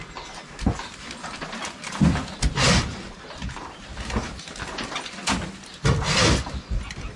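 Shovel scooping feed off the ground and tipping it into a wheelbarrow: two loud scoops, each a knock and a short scraping rustle, about three and a half seconds apart, with lighter knocks between.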